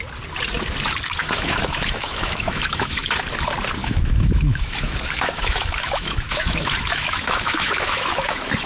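Shallow water splashing and trickling, a run of many small sudden splashes from water stirred by hand, with one louder low thump about four seconds in.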